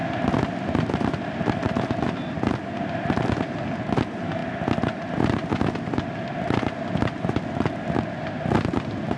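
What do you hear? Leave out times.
A fireworks display.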